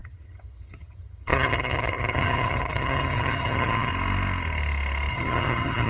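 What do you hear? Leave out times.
A 300 cc two-stroke enduro dirt bike being ridden, heard from a mount on the bike.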